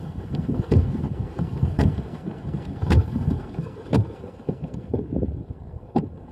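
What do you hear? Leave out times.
Plastic pedal boat being pedalled along: water churning under the hull.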